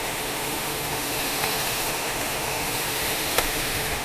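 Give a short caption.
Egg-roast gravy of onion, tomato and coconut milk sizzling steadily in the pan as it simmers.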